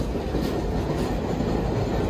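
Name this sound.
subway train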